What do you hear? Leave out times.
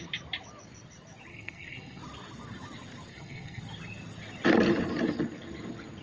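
Downy striated heron chicks begging in the nest as an adult arrives.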